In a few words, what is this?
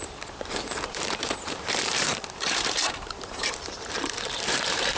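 aluminium foil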